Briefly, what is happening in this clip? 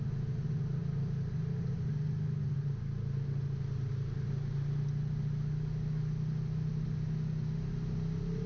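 Polaris RZR XP 1000 side-by-side's twin-cylinder engine running under way.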